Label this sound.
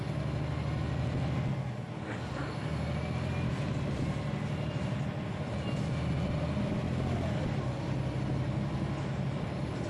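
bus engine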